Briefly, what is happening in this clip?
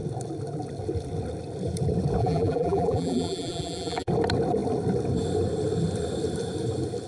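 Scuba regulator breathing heard underwater: a hiss on each inhale.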